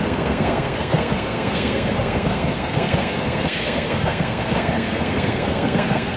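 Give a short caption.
Intercity coaches rolling past close by behind a departing DB class 120 electric locomotive.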